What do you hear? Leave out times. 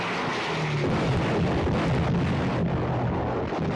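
A propeller fighter-bomber diving low overhead, its engine drone mixed into a dense roar of explosions and gunfire.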